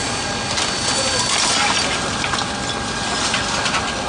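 Heavy machinery, an excavator's engine, running steadily, with a cluster of sharp knocks and clatter of rubble about one and a half seconds in.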